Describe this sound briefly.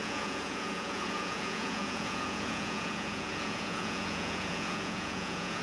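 Tractor-powered cotton ginning machine running steadily: the tractor engine drives the gin through its PTO shaft. A constant loud mechanical drone with a steady high tone through it.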